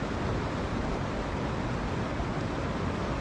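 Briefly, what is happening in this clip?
River water rushing over a low weir and between rocks, a steady loud rush of white water.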